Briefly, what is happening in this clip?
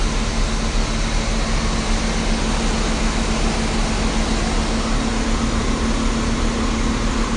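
Mercedes-Benz Axor 1824's 240 bhp turbo diesel engine idling, a steady hum over a low rumble, heard from inside the cab.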